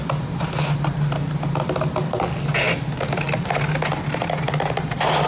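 Scissors cutting through watercolor paper: a run of small, irregular snipping clicks as the blades work along a curved line, with a brief paper rustle about two and a half seconds in.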